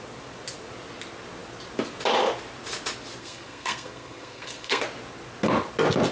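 Light handling noises: a scatter of short knocks and rustles, like dishes or containers being moved about, with a cluster of them about a third of the way in and another near the end.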